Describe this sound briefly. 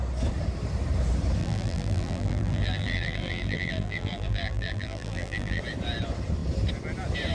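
Surf breaking and wind on the microphone.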